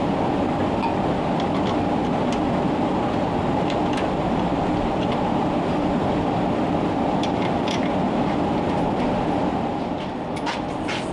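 Light metallic clinks of parts and tools being handled while fitting a brake pedal bracket to a Ford Model A transmission, over a steady noise. Several clinks come close together near the end, with a brief hiss.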